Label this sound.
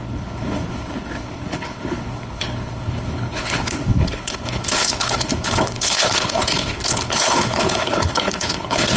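card pack wrapper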